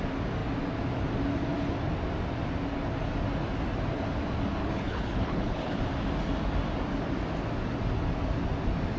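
Steady low rumbling background noise with a faint hum in it, unchanging throughout.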